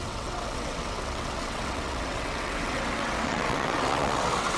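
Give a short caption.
Diesel engine running with a steady low hum.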